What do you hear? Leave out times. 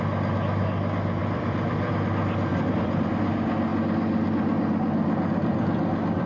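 Diesel shunter's engine running steadily.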